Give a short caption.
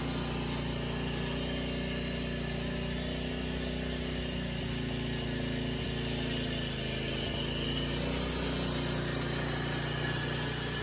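Troy-Bilt Pro Line tiller's 6.75 hp single-cylinder engine running steadily, being tested after a drive-belt replacement.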